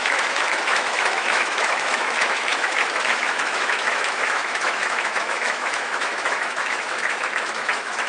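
Audience applauding: many people clapping in a dense, steady patter that eases slightly near the end.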